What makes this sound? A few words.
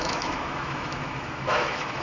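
car crash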